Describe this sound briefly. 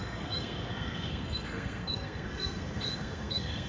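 A small bird calling.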